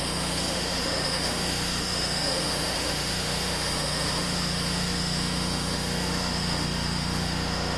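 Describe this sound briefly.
Gasoline engine of an HFE30 Homesteader portable band sawmill running steadily while the band blade cuts through red oak.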